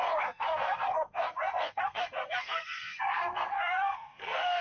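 A pack of leashed hunting dogs barking and yelping over one another in excited bursts, baying at a captured wild boar piglet.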